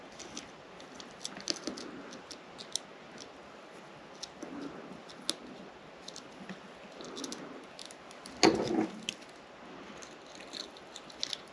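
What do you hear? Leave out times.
Scattered small clicks and ticks of hands handling a BOA lacing dial and its cable while rethreading the cable through the dial.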